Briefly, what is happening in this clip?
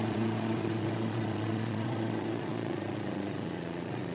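Homemade radio-controlled lawn mower running steadily as it drives over the grass.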